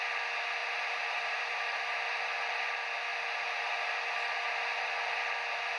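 Sound decoder of a Piko H0 model of a DB class 115 electric locomotive playing its brake-resistor fan sound (function F19) through the model's small speaker: a steady whirring hiss with two steady humming tones underneath.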